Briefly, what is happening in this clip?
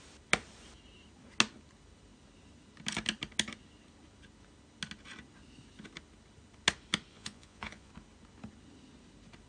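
Irregular small clicks and taps from a small screwdriver and fingers handling the screws and plastic case of a Packard Bell Dot S netbook, with a few louder clusters of clicks.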